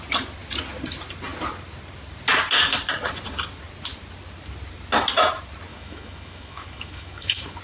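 Knife and fork clinking and scraping against a dinner plate as a steak is cut, in scattered sharp clicks, the loudest cluster a little after two and a half seconds in.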